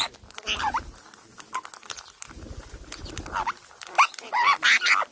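Parakeets calling close by, with short chirps and squawks that rise and fall in pitch, over sharp taps and low bumps from pecking at food right by the microphone. The calls come thicker and louder in the last two seconds.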